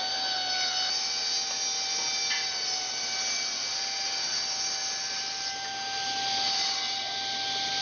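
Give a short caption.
Table saw running at speed while a leg blank clamped in a plywood jig is fed through the blade for a taper cut.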